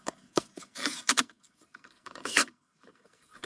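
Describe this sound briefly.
Cordless drill-driver running in short bursts, about eight in all, as it drives in the screws of a car's air filter housing cover.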